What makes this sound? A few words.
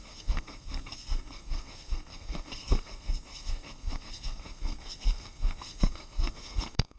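footsteps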